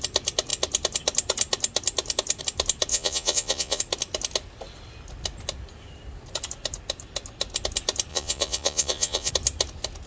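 Yamaha V-twin motorcycle's starter solenoid chattering with rapid clicks, about ten a second, in two runs of several seconds with a short pause between, while the starter does not turn the engine over. The rider takes it for the solenoid clicking, on a bike said to need a new starter.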